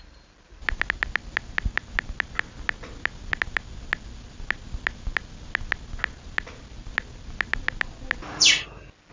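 Smartphone on-screen keyboard clicking as a message is typed: about thirty quick, irregular taps over some seven seconds, then a short swoosh near the end.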